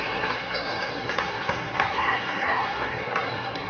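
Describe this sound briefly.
Indoor volleyball play in an echoing gym: the ball being struck and landing on the hardwood.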